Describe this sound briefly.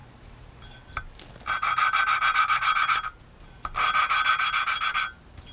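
Exhaust valve being hand-lapped into its seat in a Sea-Doo 4-TEC 1503 cylinder head: the valve face grinds against the seat through abrasive lapping paste as the suction-cup lapping stick is spun back and forth.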